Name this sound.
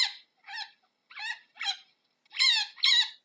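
chinchilla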